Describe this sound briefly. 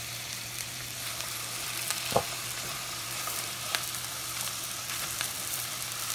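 Tilapia fillets sizzling as they pan-fry in butter in a skillet.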